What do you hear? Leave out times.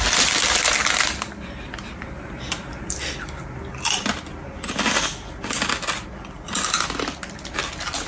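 Tortrix Twist corn snack twists crunching as they are bitten and chewed.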